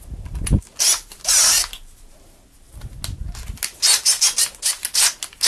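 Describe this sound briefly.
Clicks and rattles as a screwdriver is fitted and its keyless drill chuck tightened by hand.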